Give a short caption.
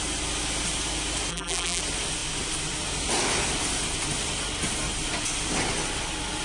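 Automatic horizontal baler's hydraulic power unit and motor running with a steady hiss and hum, broken by a few short knocks.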